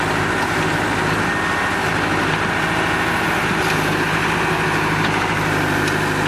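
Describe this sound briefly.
Escorts Powertrac 4455 tractor's diesel engine running steadily at a constant speed, with no revving.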